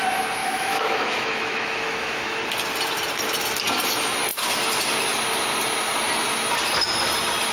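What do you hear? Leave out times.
Slit-coil packing line machinery running.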